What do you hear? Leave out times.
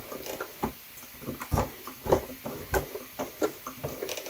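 Sewing machine advanced slowly by hand at the handwheel to stitch across a zipper's teeth: faint, irregular soft clicks and knocks from the needle mechanism and presser foot.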